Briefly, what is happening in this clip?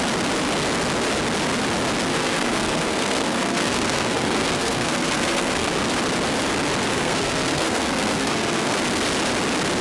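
Motorcycle cruising at highway speed: a loud, steady rush of engine, road and wind noise on the microphone.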